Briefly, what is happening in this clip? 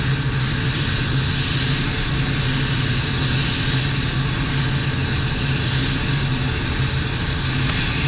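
Compressed-air paint spray gun hissing steadily as it sprays base-coat colour.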